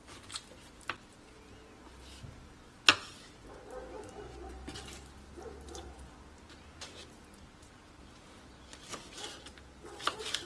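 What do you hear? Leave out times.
Kitchen knife cutting raw chicken or turkey breast on a bamboo cutting board: irregular taps of the blade on the wood and short scraping strokes.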